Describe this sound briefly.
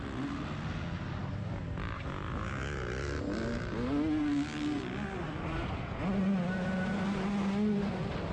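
Two-stroke dirt bike engine revving hard under load, its pitch repeatedly rising and falling with throttle and gear changes.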